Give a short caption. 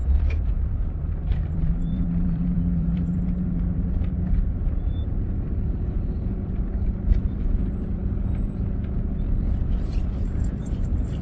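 Ford F-250 pickup heard from inside the cab, cruising slowly: a steady low rumble of engine and tyres on rough patched asphalt, with an engine drone that fades in and out.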